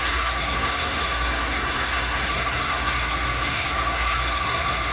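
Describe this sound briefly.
A new bed-lift linear actuator's electric motor and gearbox running steadily as it extends under load, a constant whir with a thin steady whine.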